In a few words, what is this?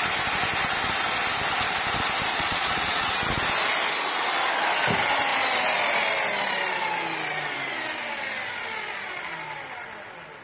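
circular saw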